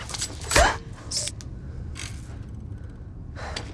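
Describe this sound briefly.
A person gasping and breathing in short, sharp breaths.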